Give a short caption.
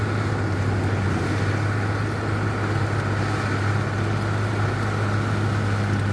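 Komatsu crawler bulldozer's diesel engine running steadily under load as the dozer pushes soil with its blade: an even low drone with a faint steady whine above it.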